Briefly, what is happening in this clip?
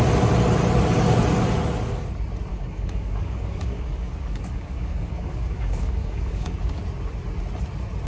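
Road noise inside the cab of a Dodge Power Wagon pickup while driving.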